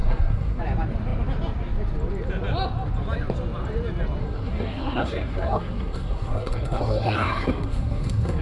八德棒壘場, Bade Dist., Taoyuan City - Playing softball
Next to the stadium, Playing softball, Traffic sound